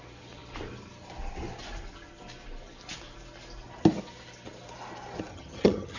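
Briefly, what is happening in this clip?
Handling noise from a plastic food tub.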